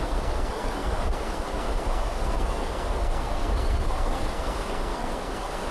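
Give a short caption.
River water rushing steadily over a shallow gravel riffle.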